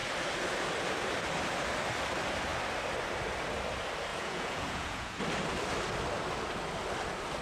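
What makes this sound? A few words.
ocean waves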